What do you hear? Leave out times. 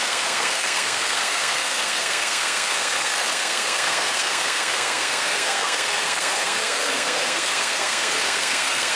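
Heavy hailstorm: hailstones and rain pelting the ground and surrounding surfaces in a dense, steady hiss.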